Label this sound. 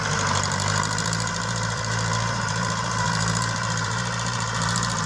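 tractor engine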